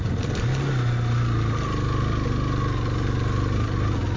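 Motorcycle engine running steadily as it is ridden: a low drone that rises slightly in pitch a little under a second in, then holds.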